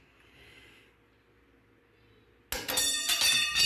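A long steel torque wrench slips off the axle nut and crashes onto the concrete floor about two and a half seconds in, clanging with several quick bounces and ringing on as it settles. It slipped because the wedge holding the hub against the torque let go.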